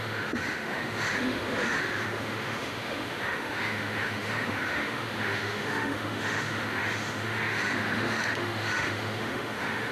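Birds calling over and over, short harsh calls coming every half second or so, with one sharp click less than half a second in.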